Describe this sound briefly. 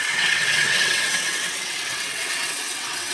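Wind-up clockwork motor of a Capsule Plarail E1 Series Max toy train whirring as the train runs along plastic track.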